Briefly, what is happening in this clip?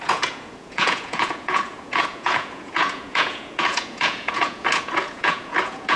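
Bull elk raking its antlers through tree branches during the rut.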